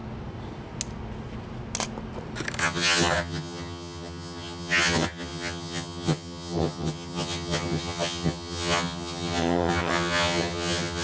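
Cardboard box flaps and cardboard packing pieces being handled and pulled open: scattered scrapes, rustles and light knocks, the loudest about four and a half seconds in.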